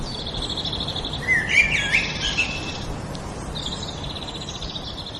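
Birdsong over a steady outdoor background hiss: a rapid high trill, then a burst of louder chirps about one and a half seconds in, then the trill again.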